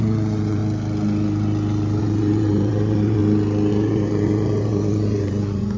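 An engine idling steadily: a constant low hum made of a few fixed tones that holds at one pitch throughout.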